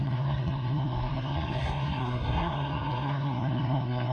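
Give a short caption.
GE C44-9WL diesel-electric locomotive's 16-cylinder engine running under power as the train pulls away, a loud, steady low drone.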